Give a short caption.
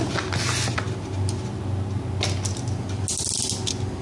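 Plastic vinyl sheet rustling as it is handled.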